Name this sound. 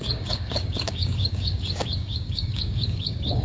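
bird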